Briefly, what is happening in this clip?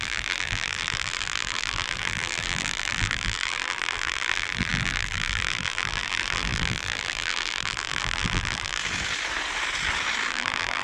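Bicycle tyres hissing and crackling over snow and ice while riding, with wind buffeting the microphone in irregular low gusts.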